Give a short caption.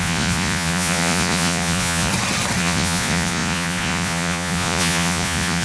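Water running and splashing in a bubble-filled bathtub: a steady rush of water from a handheld shower spray.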